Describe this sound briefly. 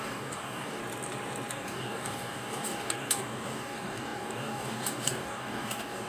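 Soft wet squishing and small clicks as hands and a knife work through a raw whole chicken on a plastic cutting board while it is being deboned.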